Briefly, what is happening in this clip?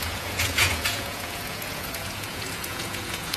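Breadcrumb-coated pisang kepok banana fritters deep-frying in a pan of hot oil: a steady sizzle and crackle.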